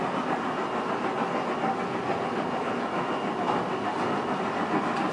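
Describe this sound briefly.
Old freight elevator car travelling up its brick shaft.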